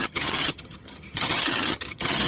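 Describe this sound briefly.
Sanding block with sandpaper rubbed back and forth over a blue-foam cowl plug in long rasping strokes.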